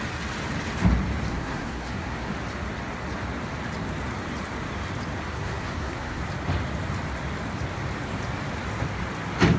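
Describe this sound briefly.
Haitian XL-200 rollover car wash spraying water and scrubbing a car with its rotating soft brush: a steady rain-like hiss of spray and brush on the bodywork.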